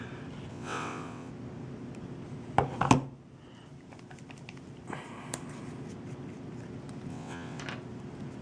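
Small clicks and taps from handling a metal vape tank atomizer on a box mod, with a louder pair of knocks about two and a half seconds in, over a faint steady hum.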